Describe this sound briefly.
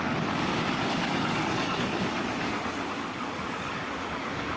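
A freight train of tank wagons, hauled by an electric locomotive, passing through at speed: a steady rumble and rattle of wheels on the rails.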